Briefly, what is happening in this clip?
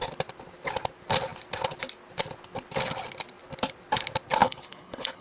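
A socket ratchet clicking and metal clinking in quick irregular runs as the timing chest cover bolts are undone.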